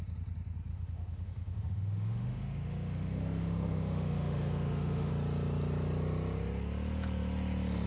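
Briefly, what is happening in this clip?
ATV engine revving hard to drive out of deep mud.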